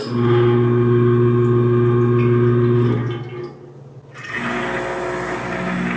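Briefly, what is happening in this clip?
The espresso machine pumps of the Lelit Bianca (rotary) and the Rocket Appartamento (vibratory) run one after the other for comparison.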